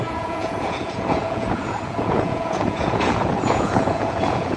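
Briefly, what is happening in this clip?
Indian Railways passenger train rolling slowly through a station, heard from the coach doorway: a steady rumble of wheels on the rails with scattered clicks and knocks.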